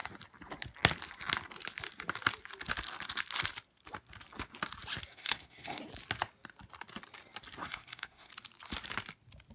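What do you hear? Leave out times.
Plastic wrapping being torn and crinkled off a DVD jewel case in two long stretches of dense crackling.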